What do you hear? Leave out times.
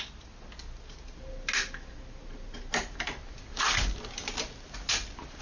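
Hands working on a motorcycle's fuse box and wiring: scattered sharp clicks and light knocks, with stretches of rustling.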